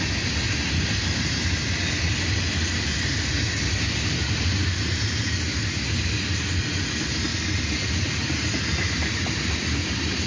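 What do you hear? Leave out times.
Union Pacific freight train's tank cars rolling past close by: a steady rumble of steel wheels on rail with a hiss above it, and a few louder clacks.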